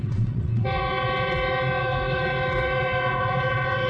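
Air horn of a Pakistan Railways GEU-40 diesel locomotive hauling a freight train, sounding one long, steady chord of several notes that starts suddenly about a second in. A low rumble runs underneath.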